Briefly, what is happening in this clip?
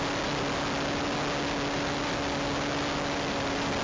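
Magnum .91 four-stroke glow engine on a 1/4-scale RC Spacewalker running steadily in flight, heard loud and close from on board the airframe, with a constant rush of air and propeller noise.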